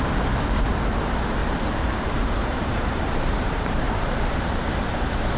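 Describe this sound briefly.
Steady city road traffic: a constant rumble of car, bus and truck engines idling and passing at a busy street crossing.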